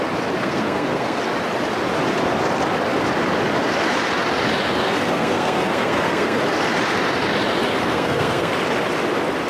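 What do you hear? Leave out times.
Sea waves washing.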